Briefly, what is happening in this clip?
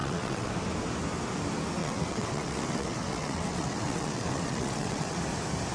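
Waterfall and river water rushing over rocks: a steady, even roar of water.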